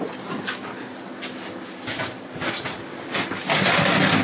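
Light clicks and rustles of a fishing line and gear being handled at an ice-fishing hole. About three and a half seconds in comes a loud splashing, rustling burst of about half a second as a hooked walleye is hauled up out of the hole.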